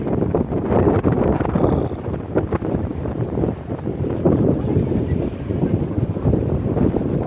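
Wind buffeting the phone's microphone in uneven gusts, a dense low noise.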